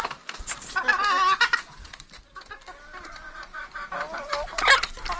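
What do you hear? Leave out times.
A flock of chickens clucking and calling over one another, with a rooster crowing among them.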